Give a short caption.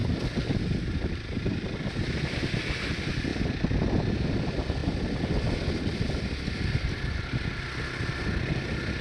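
Hero Xpulse 200's single-cylinder engine running as the motorcycle rides a rough dirt trail, with rumbling, uneven noise that rises and falls with the throttle.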